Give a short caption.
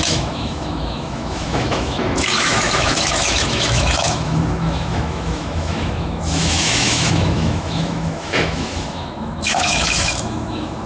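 Water poured into a stainless steel pot of raw pork pieces in three splashing pours, with a few knocks against the pot in between.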